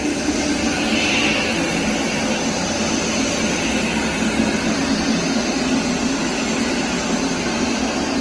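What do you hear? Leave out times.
Eufy RoboVac X8 robot vacuum running on shag carpet: a steady whir from its twin suction motors and brushes, with a low hum under it.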